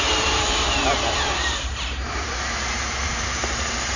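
Small electric drive motors and gearboxes of radio-controlled construction models (a loaded dump truck and a bulldozer) whining as they drive. The whine drops in pitch about one and a half seconds in, then settles into a lower steady hum.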